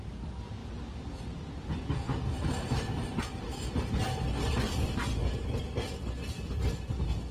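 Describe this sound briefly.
Hiroden tram car 714, a Hiroshima Electric Railway 700-series streetcar, rolling past close by.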